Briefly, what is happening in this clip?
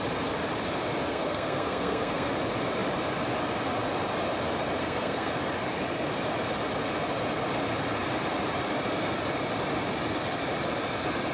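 A 500,000 BTU propane torch burning at full output, a loud, steady rush of flame.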